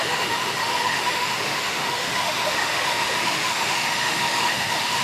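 Steady outdoor ambient hiss with a faint, constant high tone running through it, with no distinct calls or knocks.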